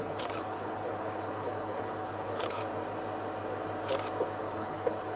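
Camera shutters clicking: three short, separate clicks a second or two apart, over a steady background hiss and hum.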